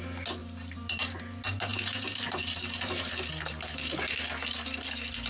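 A spoon stirring chopped raw chicken in a wet soy-sauce marinade in a ceramic bowl: quick, irregular clinks and scrapes against the bowl, with a squelch of the sauce.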